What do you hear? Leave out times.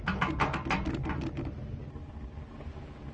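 Wood-pellet tent stove burning.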